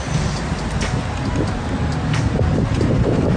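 City street traffic, with a van driving past close by. The rumble is steady and grows heavier near the end.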